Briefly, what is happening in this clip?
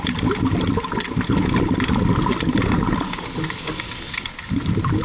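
Scuba diver breathing through a regulator underwater: a hiss on each inhalation and a low rush of bubbles on each exhalation, several breaths in turn. Throughout there is a steady crackle of clicks and rattles from nearby lobsters.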